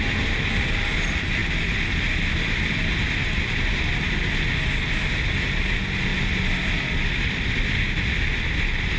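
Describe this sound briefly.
Wind rushing over an action camera mounted on the outside of a car at speed, with the low note of a 2005 Subaru Impreza WR1's turbocharged flat-four engine underneath.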